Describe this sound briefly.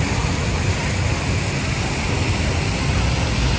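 Steady noise of a busy city street: traffic running past under a general hubbub.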